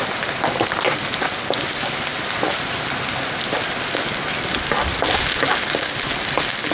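Chopped onions sizzling in oil in a black frying pan, with scattered pops. A wooden spatula stirs them in the second half, and the sizzle is briefly louder a little past halfway.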